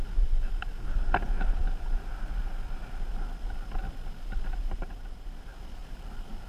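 Wind buffeting an action camera's microphone in a low, rising and falling rumble, with a few light clicks and knocks scattered through it, the sharpest about a second in.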